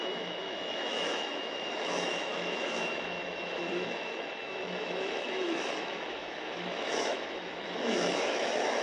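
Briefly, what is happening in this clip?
Retekess V115 portable radio's speaker playing a weak shortwave signal on 11780 kHz: mostly steady hiss and static, with a faint whistle that drifts slowly lower. A signal the V115 struggles to pull in.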